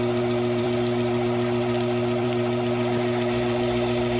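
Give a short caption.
Taig mini lathe running steadily with a steady hum while a drill bit held in the tailstock's drill chuck bores into a spinning brass piece, the cut going smoothly.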